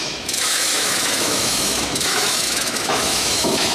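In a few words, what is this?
rivet gun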